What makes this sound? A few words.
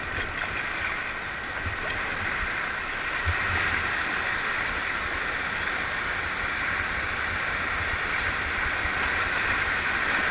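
river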